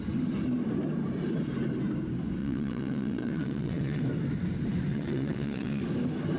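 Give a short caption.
Passenger coaches of a steam-hauled train rolling past close by: a steady heavy rumble with the repeated clatter of wheels over rail joints.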